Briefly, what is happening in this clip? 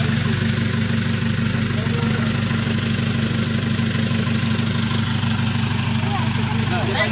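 A vehicle engine running loud and steady during a tow of a loaded lorry stuck in mud.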